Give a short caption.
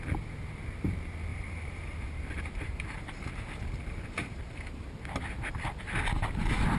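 Scattered knocks and scrapes as a sea kayak with the camera mounted on it is moved about on the shore, over a faint steady hiss.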